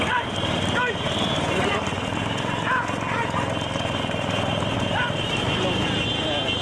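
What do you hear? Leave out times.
Men shouting and whooping over the steady din of motorcycle engines, with the hooves of galloping racing bullocks on the asphalt road.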